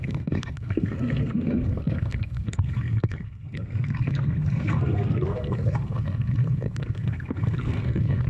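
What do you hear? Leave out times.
Underwater water noise picked up by a camera's microphone.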